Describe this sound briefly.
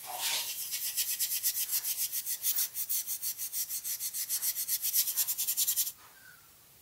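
Steel wool scrubbed back and forth on a small metal ring clamped in a vise.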